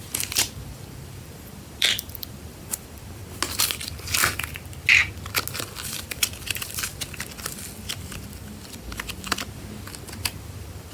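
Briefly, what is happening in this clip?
Hands handling small plastic slime containers and soft clay: plastic lids clicking and snapping open, with soft peeling, sticky and crinkling handling noises between. A handful of the clicks stand out sharply.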